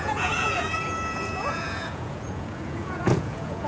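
An animal's long drawn-out call lasting nearly two seconds, over steady outdoor background noise, followed by a sharp knock about three seconds in.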